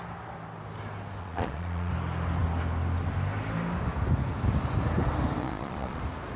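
Steady low hum of a car, louder for about two seconds after a click roughly a second in, with a few light knocks near the end.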